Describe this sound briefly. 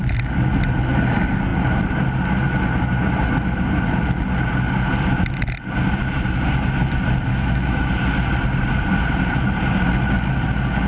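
Wind noise and tyre rumble picked up by a handlebar-mounted action camera as a road bike rides along a mountain road at speed. The noise is loud and steady, with a few brief clicks.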